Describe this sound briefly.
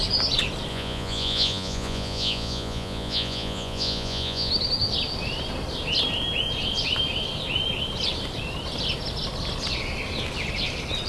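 Songbirds chirping and singing, several short calls and trills overlapping throughout, over a steady low background of outdoor noise.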